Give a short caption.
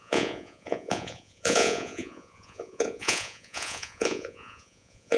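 Handling of a Butterfly Rapid mixer grinder's steel jars and plastic lids: a string of sharp clicks and knocks as lids are fitted and jars set down, between stretches of crinkling plastic packaging.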